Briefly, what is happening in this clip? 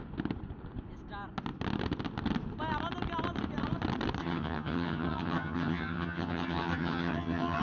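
Fireworks display.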